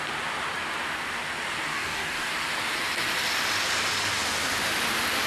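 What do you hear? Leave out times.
Road traffic: cars driving past close by, a steady hiss of tyres and engines that grows louder.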